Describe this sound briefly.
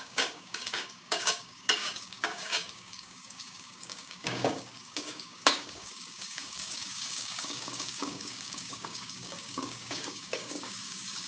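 Diced pork, garlic and onions sizzling in hot oil in a large aluminium wok while a spatula stirs, clicking and scraping against the pan.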